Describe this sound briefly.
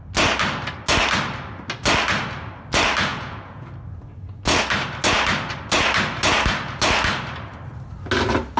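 Carbine fired at an indoor range.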